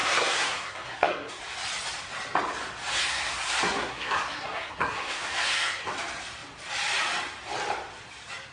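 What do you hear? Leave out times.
Irregular knocks, scrapes and rubbing as muddy pots, utensils and debris are handled and sorted by hand in shallow floodwater, with water splashing.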